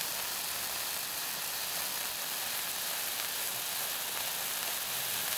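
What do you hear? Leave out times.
Three table spark fountains burning together with a steady fizzing hiss, with occasional faint crackles from the spitting sparks.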